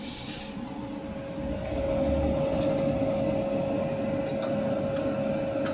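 Jewelry laser welding machine running with a steady hum that carries one held tone, growing louder about two seconds in, with a few faint ticks.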